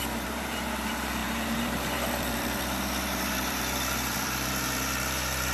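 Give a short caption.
John Deere 323D compact track loader's diesel engine running steadily as the machine pushes a large frozen chunk of snow and ice.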